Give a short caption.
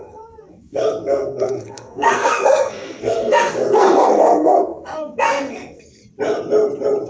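Dogs barking in a shelter kennel, nearly without pause.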